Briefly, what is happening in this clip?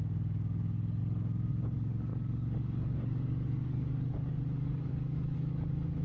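Triumph Bonneville Bobber's 1200 cc parallel-twin engine running steadily while the bike is ridden, its engine note shifting several times.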